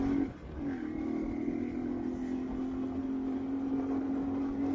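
Motorcycle engine running under steady throttle, heard from the rider's seat with a steady hum. About half a second in the engine note briefly drops and comes back lower, as at a gear change, then pulls steadily again.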